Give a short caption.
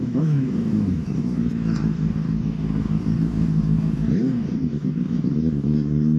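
Benelli TNT 600i's inline-four engine under way in traffic, its pitch climbing as it accelerates through the gears and dropping back again and again, with a few quick throttle blips.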